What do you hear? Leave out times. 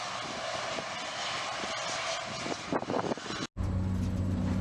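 Case IH Axial-Flow combine running in the field, a steady diesel engine and threshing drone.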